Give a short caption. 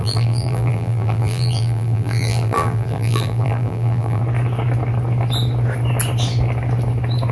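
Pork stew simmering in a pot, faint crackling and small pops from the bubbling broth over a steady low hum.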